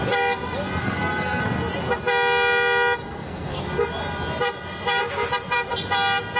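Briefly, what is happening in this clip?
Several vehicle horns honking, in repeated short toots and some longer held blasts that overlap, over crowd chatter.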